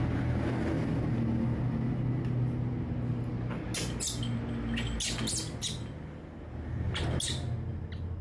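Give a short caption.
Baby monkeys clambering in plastic laundry baskets: bursts of sharp clicks and rattles as hands and feet grip and knock the plastic, over a steady low hum.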